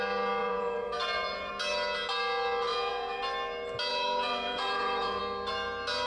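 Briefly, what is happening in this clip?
Church bells from a five-bell post-war Crespi of Crema ring in G, rung entirely by hand ropes, swinging full circle together in an Italian 'distesa' peal. Their strokes fall in an uneven, overlapping sequence, each clang ringing on under the next.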